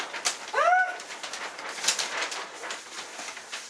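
Paper wrapping and heavy photo prints rustling and crinkling as they are handled. About a second in there is a short, voiced "ooh" that rises and falls.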